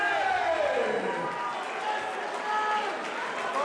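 A ring announcer speaking into a microphone, his words drawn out long, one sliding down in pitch about a second in, over steady crowd noise.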